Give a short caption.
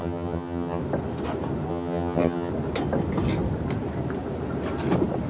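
Steady low rumble of the sailboat's engine idling as the boat sits nearly stopped, with a few light knocks and clicks from the pike pole and mooring gear against the boat.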